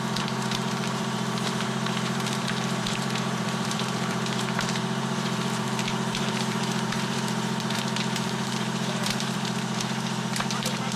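Wooden garage burning fully involved, its fire crackling and popping with many sharp snaps. Underneath runs a steady, unchanging low drone of an idling engine.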